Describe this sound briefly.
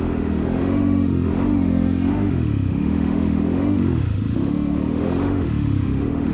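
Dirt bike engine running while riding, its pitch rising and falling again and again as the throttle is opened and closed.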